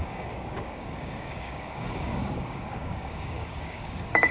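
Wind buffeting the microphone, a steady low rumble that swells in gusts. About four seconds in there is a brief, sharp tone.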